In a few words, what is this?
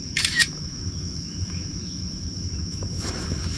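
camera shutter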